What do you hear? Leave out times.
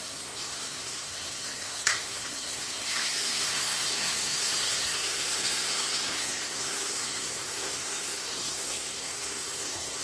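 Thick mango pickle mixture sizzling and bubbling in a pan after white vinegar is added, stirred with a wooden spatula.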